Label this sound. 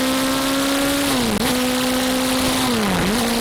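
motorcycle engine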